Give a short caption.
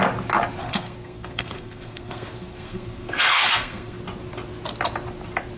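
Scattered clicks and knocks from a one-handed bar clamp being worked and plastic pump housing parts being handled, with a few short, louder rushes of noise. A faint steady hum runs underneath.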